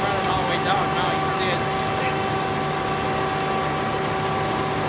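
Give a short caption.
A steady engine drone with several constant tones, unchanging throughout, with faint voices in the background.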